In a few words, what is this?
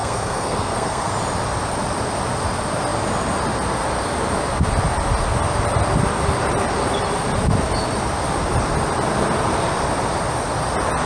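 ambient noise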